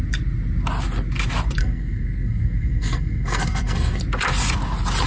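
Paper pages of a photobook being turned by hand: soft rustles and page flips, the sharpest about three-quarters of the way through, over a low steady hum.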